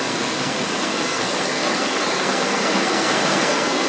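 Steady outdoor background noise: an even, featureless hiss with no distinct events, the mixed air and traffic ambience of a city street.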